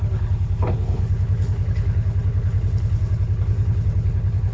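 Farm utility vehicle's engine idling with a steady, even low pulsing.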